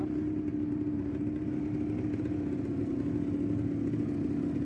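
Quad bike (ATV) engine idling at a steady pitch.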